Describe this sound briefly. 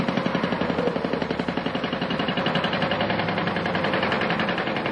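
NPK E208 hydraulic breaker on an excavator hammering a road's pavement, a fast, continuous train of blows.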